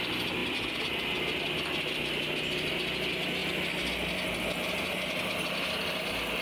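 Lucas Mill portable sawmill running steadily: its engine and spinning saw blade make a constant loud drone with a high whine over a low hum.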